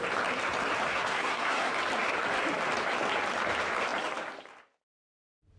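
Audience applauding, a dense patter of many hands clapping that fades out about four seconds in. A moment of complete silence follows, then faint room sound.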